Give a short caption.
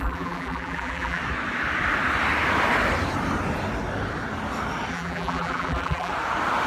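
Two cars passing one after the other on the road, each a swish of tyres and engine that swells and fades.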